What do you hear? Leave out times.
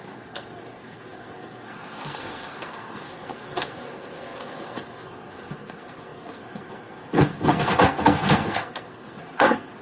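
Scattered clicks, knocks and clatter of hard items being handled on a kitchen countertop.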